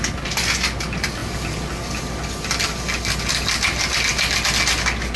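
Light clicks and small rattles from hands handling kitchen items at a counter, with a quick run of ticks about three seconds in.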